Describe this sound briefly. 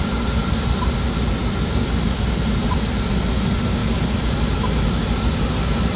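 Melbourne tram approaching along the street track with a steady low rumble.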